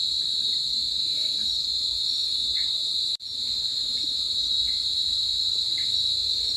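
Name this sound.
cricket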